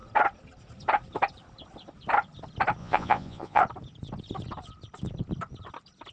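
Chickens clucking: a run of short, sharp calls in quick succession near the start and again about two and a half to three and a half seconds in. A low rumble comes in about four and a half seconds in.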